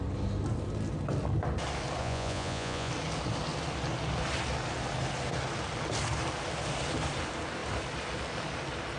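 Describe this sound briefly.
Pancit noodles sizzling as they stir-fry in a wok, with a few sharp taps and scrapes of a wooden spoon against the pan.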